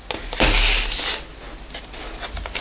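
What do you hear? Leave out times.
A cardboard record jacket and its printed paper inserts being handled, slid out and laid down.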